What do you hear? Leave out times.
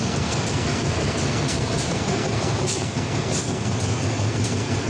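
GE diesel-electric locomotive of the GEA class running with a loud, steady low engine drone, with scattered sharp clicks over it.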